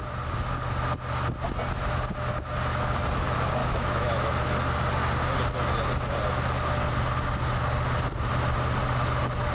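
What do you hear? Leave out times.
Steady road noise inside a moving car.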